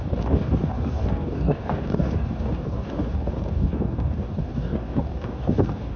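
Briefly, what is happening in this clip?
A vehicle driving along a rough, broken dirt road: steady low rumble of engine and tyres, with wind buffeting the microphone.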